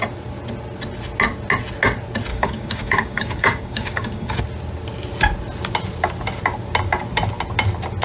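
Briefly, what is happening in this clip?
Screwdriver working a screw on the hinged bed extension of a Singer Featherweight 221: a run of small, irregular metal clicks and taps.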